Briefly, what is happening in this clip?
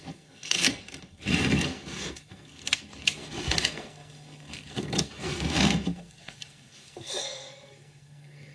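Glued-down MDF model railway platform being prised off the baseboard with a flat blade: irregular scraping, creaking and cracking of wood and glue giving way.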